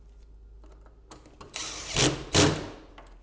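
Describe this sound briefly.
Handle hardware being fastened back onto a sliding patio door panel with screws: scattered clicks and knocks of metal parts and a tool.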